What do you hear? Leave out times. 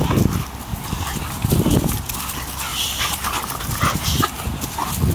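Boxer dogs tussling over a stick in play: bursts of low growling with scuffling in dry grass and leaves.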